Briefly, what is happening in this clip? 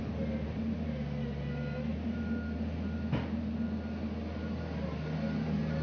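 Komatsu compact wheel loader's diesel engine running steadily.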